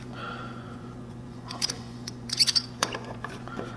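A few light clicks and taps, bunched about two and a half seconds in: a brass butt hinge being handled and set into its freshly cut mortise in a wood block.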